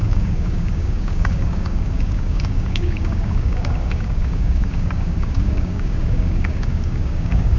Vigala manor gardens, pond clicks
pond life clicks at the beginning of the end of an unusually hot summer
Vigala Parish, Raplamaa, Estonia, 13 August 2010, 16:04